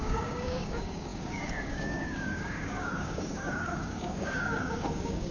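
Birds calling: one wavering call about one and a half seconds in, then three shorter calls, over a steady low background.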